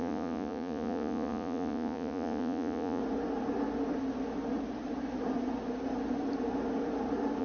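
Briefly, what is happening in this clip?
HO-scale model electric locomotives running with a train of hopper cars: a steady mechanical hum from the motors, gearing and wheels on the track.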